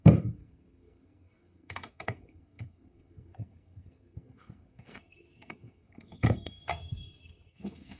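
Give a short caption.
Scattered clicks, taps and knocks of hands and a screwdriver working on a refrigerator's plastic thermostat housing and its wiring.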